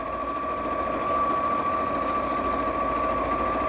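Elna 560 electric sewing machine stitching a seam, running steadily with a continuous motor hum and a thin, even whine.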